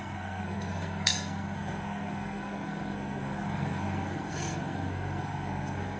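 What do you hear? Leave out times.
Steady low mechanical hum with a few small, sharp metal clicks and clinks as parts around the feed dog and needle plate of an industrial overlock sewing machine are handled.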